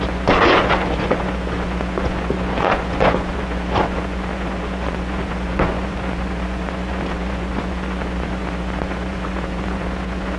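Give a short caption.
A package of crackers being opened and the crackers handled and broken.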